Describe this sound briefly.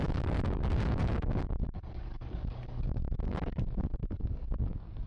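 Loud wind buffeting on the camera's microphone, overloading it, as the camera moves quickly through blowing snow.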